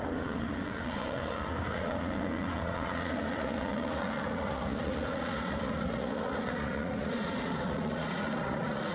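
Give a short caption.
AV-8B Harrier II jet flying overhead, its Rolls-Royce Pegasus turbofan giving a loud, steady roar with slowly gliding tones.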